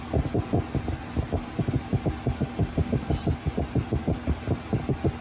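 Upright garment steamer running, its steam head sputtering in a rapid low pulsing of about seven beats a second.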